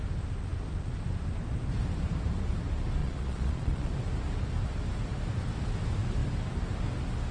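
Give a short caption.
Low, steady rumble and hiss of a large Freshwater-class diesel ferry manoeuvring onto its wharf, propellers churning the water, mixed with wind rumbling on the microphone.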